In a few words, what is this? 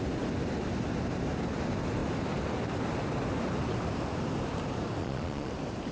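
rushing noise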